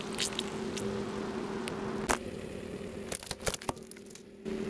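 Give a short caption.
A car tyre rolling slowly over toys and soft objects and crushing them, one after another: plastic bowling pins, soft moulded shapes, toy fruit. Repeated sharp cracks and crunches sound over a steady low hum from the car, and the sound changes suddenly several times.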